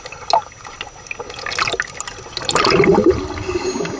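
Sea water slapping and splashing against a camera held at the surface, a few sharp splashes in the first two seconds, then a louder gurgling rush about three seconds in as the camera goes under.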